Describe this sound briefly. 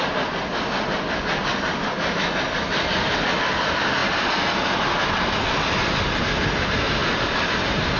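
Passenger train hauled by the ex-SNCF 141R 1244 steam locomotive rolling past, its wheels clattering rhythmically over the rails.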